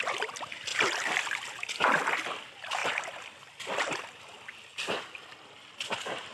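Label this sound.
water splash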